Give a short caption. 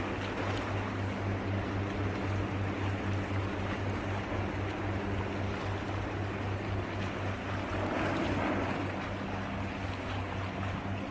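A large passing ship's machinery droning as a steady low hum with several higher tones, over a steady rush of water and wind.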